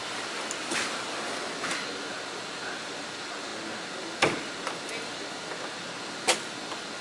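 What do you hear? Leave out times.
A few sharp knocks and clicks of a hand tool prying at old wooden floor pieces inside a fiberglass boat hull, over a steady background hiss.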